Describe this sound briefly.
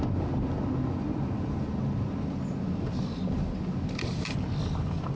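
Car running along at low speed, heard from inside the cabin with the windows down.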